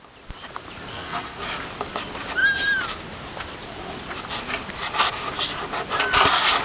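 A flock of emus moving close around the microphone on dry ground: scattered scuffs, clicks and rustling that grow busier in the second half. A short, arching whistle-like bird call sounds about 2.5 s in and again near the end.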